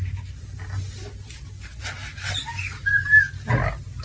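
A brief, faint, high whine from an animal a little after three seconds in, over a low steady hum.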